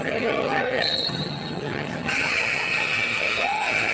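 Scoreboard buzzer in a gym gives one steady buzz of about a second and a half, marking the end of a wrestling bout, over the voices of spectators. A shorter, higher steady tone sounds about a second before it.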